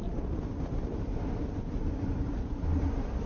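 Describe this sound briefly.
A bass boat running across the lake: wind buffeting the microphone over the rush of water along the hull and the hum of the outboard.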